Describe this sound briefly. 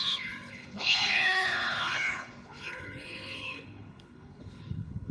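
Hungry domestic cats meowing for food: a run of four long, drawn-out meows.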